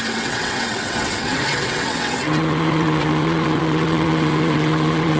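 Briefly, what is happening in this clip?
Electric table saw ripping linden boards: the motor hum sags and wobbles while the blade is in the wood, and runs at a steady pitch between cuts.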